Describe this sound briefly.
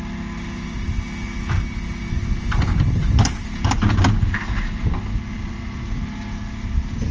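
Dennis Eagle Elite 6 bin lorry running steadily at the kerb, its Terberg bin lift working, with about four loud bouts of clattering and banging as wheelie bins are lifted and tipped into the rear hopper.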